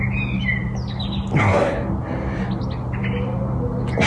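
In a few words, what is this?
breathing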